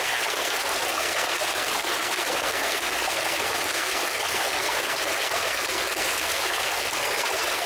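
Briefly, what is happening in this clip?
Shallow brook water running and splashing over rocks in small cascades: a steady, bright rush that never pauses, with little low rumble.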